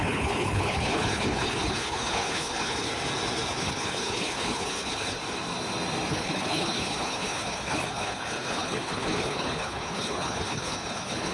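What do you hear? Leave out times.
A single knock.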